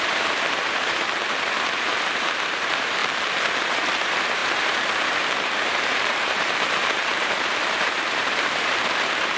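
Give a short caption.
Heavy downpour of rain: a steady, even rush that does not let up.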